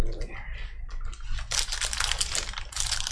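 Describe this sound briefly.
Foil wrapper of a trading-card pack being torn open by hand, crinkling and crackling almost without a break.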